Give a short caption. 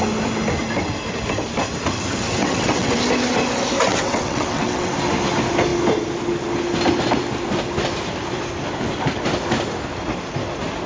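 JR 115-series electric train pulling out of a station at low speed, its wheels clicking over rail joints with a steady hum underneath.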